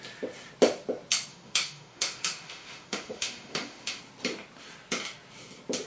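Screwdriver turning a fixing screw through a chrome towel-radiator bracket into the wall: a run of short, irregular metal clicks and scrapes, about two a second, from about half a second in, as the screw is driven home.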